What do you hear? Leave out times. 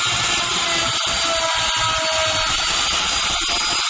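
DMR12 electric router with a cladding groove bit running at speed, cutting a groove into an aluminium composite panel: a steady high whine over cutting noise.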